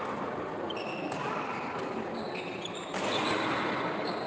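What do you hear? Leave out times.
Badminton rally in a large sports hall: several sharp racket strikes on the shuttlecock at uneven intervals over a steady background of crowd noise.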